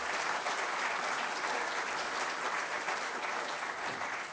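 Audience applauding steadily at the close of a talk: dense hand-clapping from many people.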